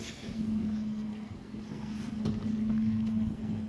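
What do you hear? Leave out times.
Dennis Eagle Olympus Elite bin lorry running with a steady engine hum while its rear lift empties wheelie bins.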